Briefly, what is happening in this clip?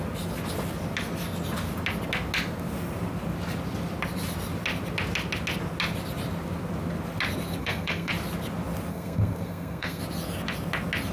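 Chalk writing on a blackboard: clusters of quick, sharp taps and scratches as each symbol is struck, with short pauses between groups, over a faint steady hum.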